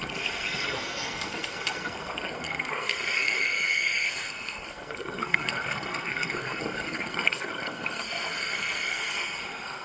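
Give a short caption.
Scuba diver breathing through a regulator, heard underwater.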